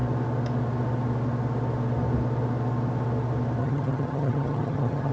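Steady low hum of room background noise, unchanging throughout, with one faint tick about half a second in.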